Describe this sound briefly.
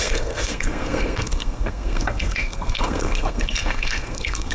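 Close-miked chewing of sea snail meat, with many small wet clicks and smacks of the mouth coming irregularly throughout.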